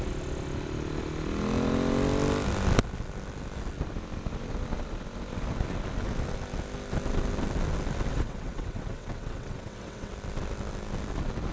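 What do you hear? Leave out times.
Motorcycle engine heard from onboard while riding, under a constant rush of wind on the microphone.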